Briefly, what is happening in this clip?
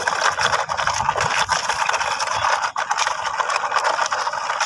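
Plastic toy dump truck's wheels rolling and rattling over gravel as it is pulled on a string, a steady gritty rattle with scattered clicks.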